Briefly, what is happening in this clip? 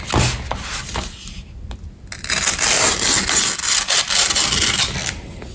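A utility knife slicing open a brown kraft paper mailer envelope.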